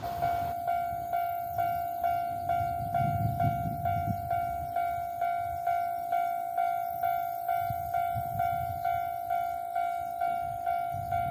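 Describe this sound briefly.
Railway level-crossing bell ringing in an even, repeated ding, with a Kintetsu electric train running by.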